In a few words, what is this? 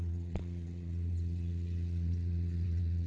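engine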